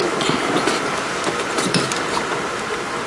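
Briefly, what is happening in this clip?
A few faint, sharp clicks and small handling noises.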